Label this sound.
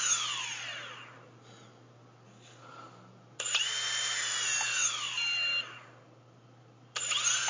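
drone motor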